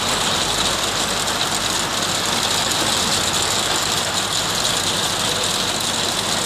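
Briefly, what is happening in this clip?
Hail shower pelting a conservatory roof and the garden below, a dense, steady rattle of countless small impacts.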